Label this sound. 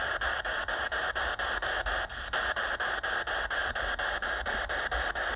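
radio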